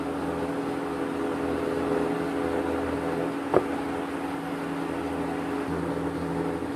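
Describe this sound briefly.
Steady mechanical hum of a small motor.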